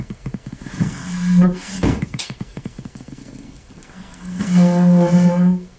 mesa golpe / hit table
knock, wood